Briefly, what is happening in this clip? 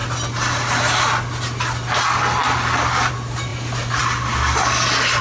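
Rubber bicycle tire being worked over the rim by hand: the bead rubs and scrapes against the rim in several short, irregular spells.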